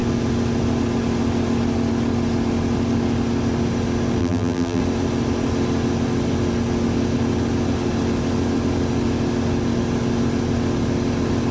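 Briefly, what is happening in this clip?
Kitfox light aircraft's engine and propeller droning steadily in flight, heard from inside the cabin.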